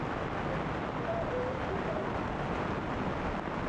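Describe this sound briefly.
Steady rain falling, a dense, even patter with no let-up.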